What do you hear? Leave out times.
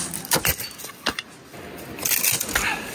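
Chopping.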